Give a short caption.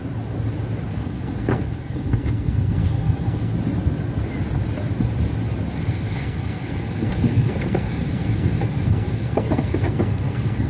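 Loaded sugarcane lori wagons rolling past on narrow-gauge rails: a steady low rumble with a few sharp metallic clanks scattered through it.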